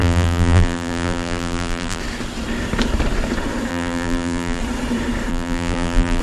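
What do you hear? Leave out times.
Mountain bike riding down a dirt trail: steady rumble of tyres and wind on the helmet-mounted camera with a steady low hum.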